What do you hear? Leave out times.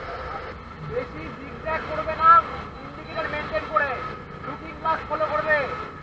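Steady riding noise from a Honda CBR150 motorcycle at highway speed: engine hum and wind rush on a helmet-mounted microphone.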